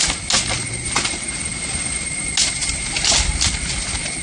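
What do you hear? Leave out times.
Sharp wooden knocks of poles and branches being worked.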